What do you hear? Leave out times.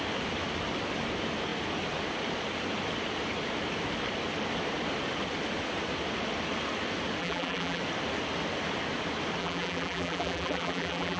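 Water rushing and splashing steadily through a breach in a beaver dam inside a large corrugated metal culvert, as the dam is pulled apart by hand to drain the flooded road.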